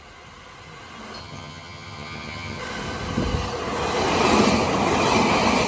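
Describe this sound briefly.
Electric commuter trains running past at a station.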